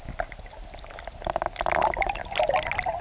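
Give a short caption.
River water heard through a submerged action camera's waterproof housing.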